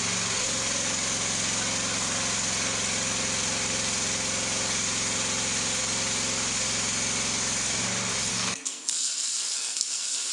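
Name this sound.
small engine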